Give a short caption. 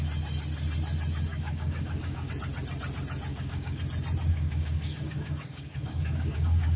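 Pickup truck engine running at a steady idle while Seafoam is drawn in through the brake booster vacuum hose to clean carbon from the top end.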